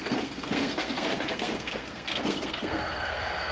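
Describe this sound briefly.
Diesel locomotives in a rail yard.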